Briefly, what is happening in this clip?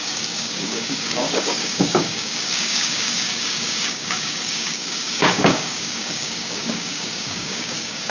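Banana slices sizzling and frying in melted butter in a hot cast iron skillet, a steady hiss with a few sharp knocks as the pan and slices are handled.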